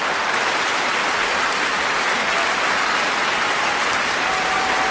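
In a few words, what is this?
audience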